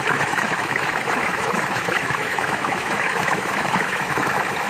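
Small shallow stream running over a little cascade, a steady splashing rush of water that cuts off suddenly at the very end.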